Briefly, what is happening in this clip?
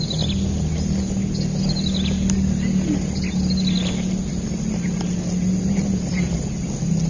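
Rural outdoor ambience: a steady high insect drone.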